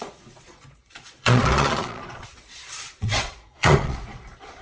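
Doors of a laminated wooden wardrobe being shut: a loud thud about one and a half seconds in, then two more knocks close together near the end.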